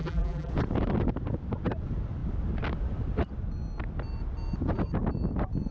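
Wind buffeting the microphone in free flight under a paraglider, in rough gusty rushes. Faint, short, high beeps at changing pitches come in during the last few seconds, typical of a flight variometer signalling lift.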